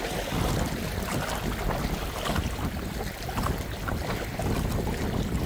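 Sea water washing and lapping, with wind on the microphone as a steady low rumble and a few faint small splashes.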